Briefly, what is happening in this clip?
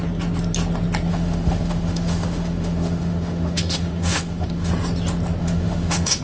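Close-up eating of small octopus in spicy sauce: wet slurping and sucking as the tentacles are drawn into the mouth, with chewing, lip smacks and scattered small clicks, a few of them sharp and louder. A steady low hum sits underneath.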